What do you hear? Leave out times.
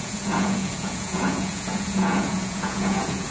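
HW-G3 three-head planetary floor grinder with its 3 hp electric motor, running on a tile floor.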